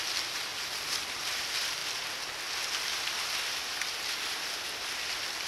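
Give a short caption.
Dry leaf litter rustling and crackling under hogs rooting and walking through it, with irregular faint crunches over a steady hiss.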